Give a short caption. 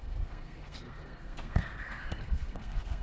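Wind rumbling on the microphone.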